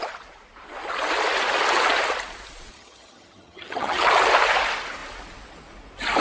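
Ocean waves washing in three times, each surge swelling and fading over a second or two, the last one shorter and sharper.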